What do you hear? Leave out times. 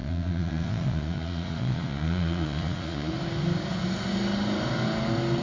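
A convoy of cars, Carabinieri police cars among them, driving past with engines revving.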